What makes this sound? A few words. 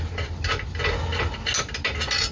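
tools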